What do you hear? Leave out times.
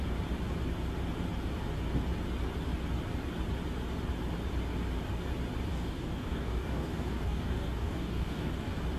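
A steady, unbroken low rumble with hiss, like a vehicle or machine running.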